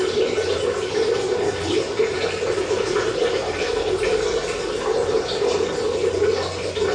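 Water running steadily in a small bathroom.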